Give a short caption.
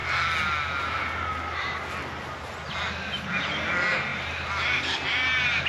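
Crows cawing in the background: several faint, drawn-out calls one after another.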